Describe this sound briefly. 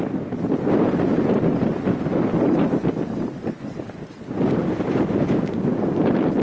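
Wind gusting over the microphone in uneven rushes.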